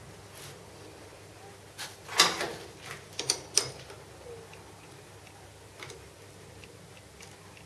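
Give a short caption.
Scattered metallic clinks and knocks as a machined metal part and hand tools are handled and unclamped on a milling machine's rotary table.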